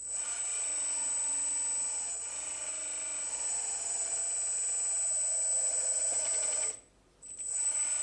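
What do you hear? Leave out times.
Electric hydraulic pump of a 1:14 Double E E116 RC skid steer loader whining steadily as the bucket and lift arms are worked.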